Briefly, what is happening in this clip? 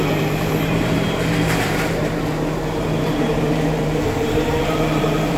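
Diesel engine of an IVECO aerial-platform truck running steadily, a constant low hum, keeping the boom's hydraulics powered while the basket is positioned at the pole.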